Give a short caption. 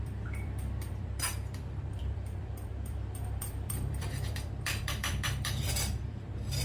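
A metal spoon scraping and clinking against a stainless-steel mesh strainer, pressing the whole spices and solids to strain chicken soup into a steel pot.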